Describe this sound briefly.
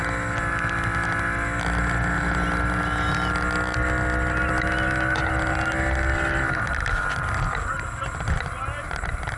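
Motorboat engine running at speed over a heavy rumble of water and wind.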